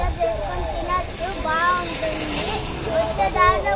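A young girl talking in a high child's voice.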